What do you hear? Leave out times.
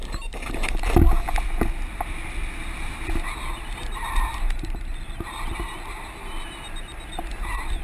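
Wind rumbling and buffeting on the microphone of a selfie-stick action camera during a tandem paraglider's launch and flight.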